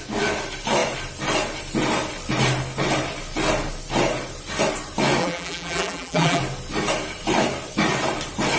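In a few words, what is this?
spoon stirring pan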